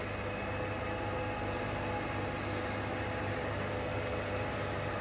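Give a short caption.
Wood lathe running steadily while a hand-held metal turning tool scrapes and cuts the spinning wooden table leg.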